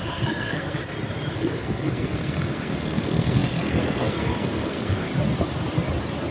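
Riding a motorbike through city traffic: steady engine and road rumble with wind buffeting the microphone.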